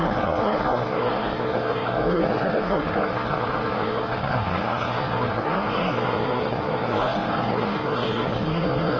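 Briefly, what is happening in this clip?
Indistinct voices of players and spectators around a basketball court, over a steady mechanical hum.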